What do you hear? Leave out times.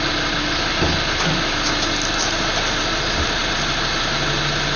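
Steady low hum of a delivery van's engine idling.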